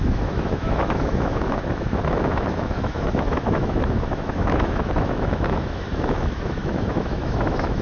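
Wind rushing over the microphone of a camera on a moving road bike, with rumble from the tyres on the road underneath.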